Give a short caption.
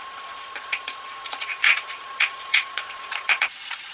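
Thin plastic cup handled while powdered sugar and egg white are kneaded into a paste inside it: irregular sharp clicks and crinkles of the plastic.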